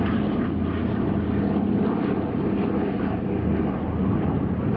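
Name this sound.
aircraft engine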